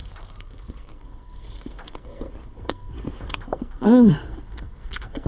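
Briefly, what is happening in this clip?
Close-miked chewing and biting of a crispy fried chicken taquito, with small crunches and crackles throughout.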